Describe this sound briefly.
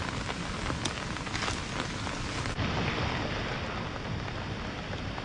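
Steady heavy rain falling as an even hiss.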